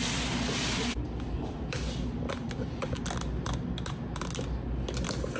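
A steady hiss cuts off abruptly after about a second and a half. It is followed by irregular sharp crackles and clicks of plastic packaging being handled as a bed-in-a-box mattress is opened.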